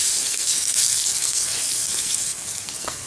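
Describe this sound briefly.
Chopped shallots and garlic sizzling in hot oil in a wok.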